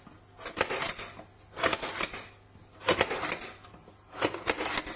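Plastic plunger-type cherry pitter being worked, four times: each press of the plunger gives a quick cluster of sharp plastic clacks as it punches a stone out of a cherry and springs back, about every second and a half.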